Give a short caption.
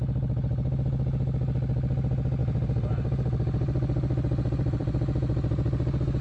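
2022 Kawasaki Vulcan S's 649 cc parallel-twin engine idling steadily.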